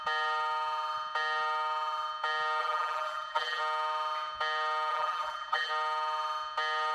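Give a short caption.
Level crossing warning bell ringing.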